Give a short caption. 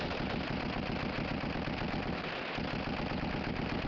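Close-range gunfire.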